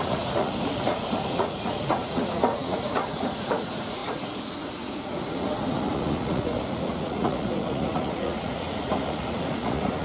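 Steam locomotive 53808, an S&DJR 7F 2-8-0, passes with a steady hiss of steam that fades about halfway through. Its coaches then roll by, the wheels clicking over the rail joints.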